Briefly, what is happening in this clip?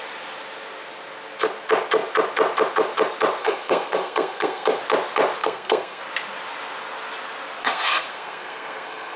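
Knife chopping vegetables on a cutting board.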